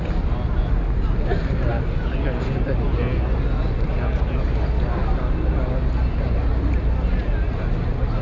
Walking around the protest area, from Qingdao E. Rd, Linsen S. Rd.Zhongxiao E. Rd.